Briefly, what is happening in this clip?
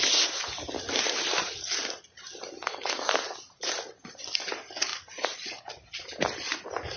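A measuring wheel rolling and footsteps moving over grass and dry leaves, with irregular clicks and rustling.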